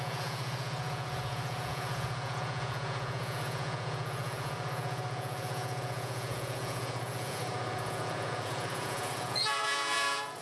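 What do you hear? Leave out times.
EMD GT26MC diesel-electric locomotives with two-stroke engines hauling a freight train, running with a steady low drone as the train approaches and passes.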